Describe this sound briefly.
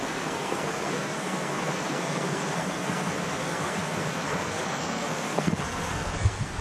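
Fell stream water rushing steadily over rocks at Cautley Spout, a constant even hiss.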